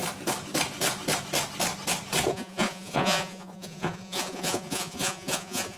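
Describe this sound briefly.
Chef's knife chopping celery on a plastic cutting board.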